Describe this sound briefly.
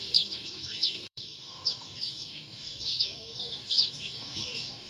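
Small birds chirping in a dense, continuous chorus of short high chirps.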